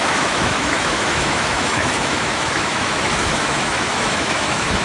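Shallow rocky stream running over stones: a steady, even rush of water, with a couple of faint clicks.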